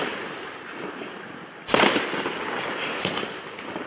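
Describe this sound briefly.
A 9-shot, 500 g consumer fireworks cake (FF5050 Pro Series #5) firing heavy-loaded shells.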